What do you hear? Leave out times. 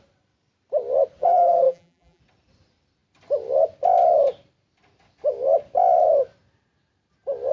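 Spotted dove (tekukur) cooing.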